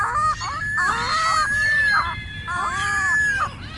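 Ring-billed gulls calling: a quick run of overlapping high, arching cries, several a second, with a short lull near the end. The calling comes from a pair that is courting.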